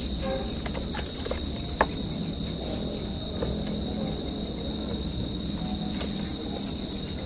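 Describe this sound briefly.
Steady high-pitched insect chorus, with a few faint scattered clicks of short sugarcane pieces being set into a plastic toy dump truck.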